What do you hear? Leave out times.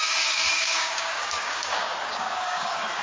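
Arena crowd noise during live basketball play.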